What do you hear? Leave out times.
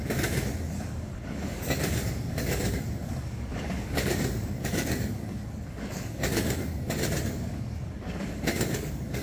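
Freight train of autorack cars rolling past close by: a steady low rumble with a running clickety-clack of steel wheels over rail joints.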